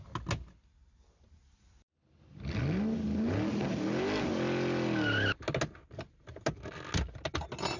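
Sharp plastic clicks and knocks from the dash-top speaker cover of a first-generation Kia Soul being pried loose by hand. About two and a half seconds in, a loud, pitched drone rises, wavers and holds for nearly three seconds, then stops abruptly.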